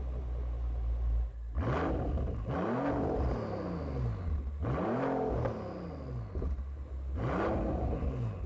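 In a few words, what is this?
car engine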